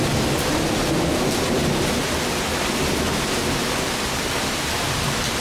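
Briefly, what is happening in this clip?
Steady rain.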